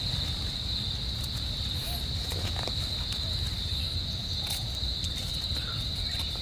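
Steady high-pitched drone of insects chirring in the forest undergrowth, with a few faint clicks and scrapes of a small knife digging into soil around a mushroom's base.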